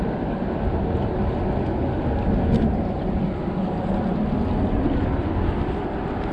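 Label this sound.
wind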